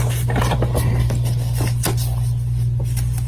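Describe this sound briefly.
Paperback storybook pages being handled and turned.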